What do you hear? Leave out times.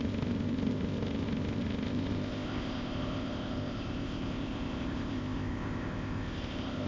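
Wheel Horse 310-8 garden tractor's engine running steadily with its front-mounted snowblower clearing heavy, dense snow. The engine pitch dips and recovers now and then as the blower takes on more snow.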